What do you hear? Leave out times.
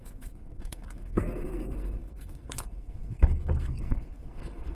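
Handling noise from a portable radio's case being moved on a desk: scattered clicks and rustles and a couple of dull knocks.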